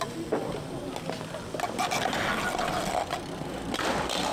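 Hardcourt bike polo play on asphalt: sharp clacks of mallets hitting the ball and the court, with a louder cluster of hits about three and a half seconds in, over a steady rolling noise of bicycles.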